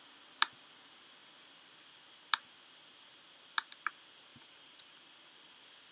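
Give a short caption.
Sharp single clicks of a computer's pointer button, about fourteen spread unevenly, a few coming in quick runs of two or three, against very quiet room tone.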